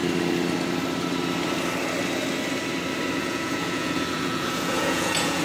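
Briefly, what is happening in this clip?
Dreame L40 Ultra robot vacuum running as it cleans a tiled floor, its suction fan and brushes giving a steady hum. Several sharp clicks are scattered through it.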